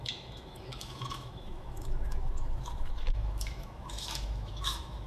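Crisp fried breadcrumb crust of yogurt cake crunching in several sharp crackles, with a stretch of dull low thuds about one and a half seconds in.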